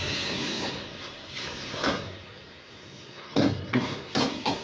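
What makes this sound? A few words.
tile tapping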